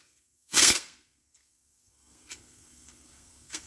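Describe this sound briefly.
Pneumatic impact wrench hammering as it runs down the cylinder head bolts of a WD615 diesel engine during head fitting.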